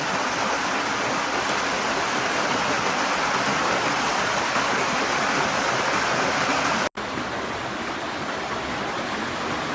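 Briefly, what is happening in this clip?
Rocky mountain stream rushing over boulders in small cascades.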